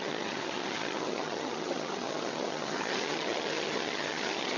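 Rapids in a rocky mountain stream: water rushing over and between boulders, a loud, steady rush that turns brighter and hissier about three seconds in.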